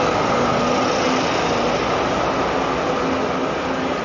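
Steady electric hum of a tram with a faint high-pitched whine over constant background noise.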